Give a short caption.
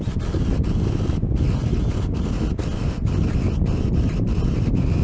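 Cordless drill boring a large bit into plywood.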